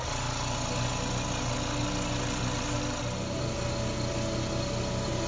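Small oil-free portable air compressor switched on with a sharp click, its motor starting up at once and then running with a steady hum.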